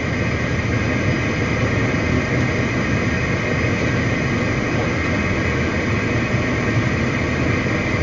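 Steady cockpit noise of a CRJ 700 regional jet on final approach: an even rush of air and engine noise at a constant level.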